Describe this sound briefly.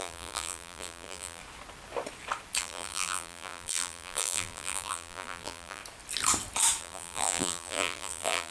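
Close-miked chewing of rice and vegetable curry eaten by hand, with crisp crunches from bites of raw cucumber.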